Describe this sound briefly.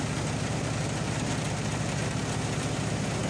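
Homemade firewood processor running steadily: its hydraulic power unit drones with a constant low hum while the hydraulic chainsaw cuts through a log and the splitter forces rounds through the wedge.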